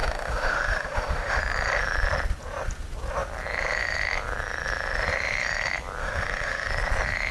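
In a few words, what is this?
frog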